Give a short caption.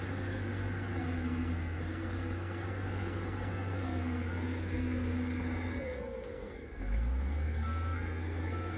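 Heavy diesel dump truck engines running steadily.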